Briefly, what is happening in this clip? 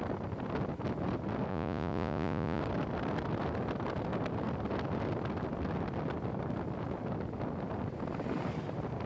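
Steady wind rushing over the microphone of a 2018 Yamaha NMAX 155 scooter cruising at about 50 km/h, with the scooter's engine and tyre noise running underneath.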